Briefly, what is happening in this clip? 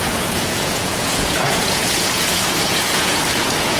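Heavy rain falling steadily on brick paving and grass, with a few sharper ticks standing out.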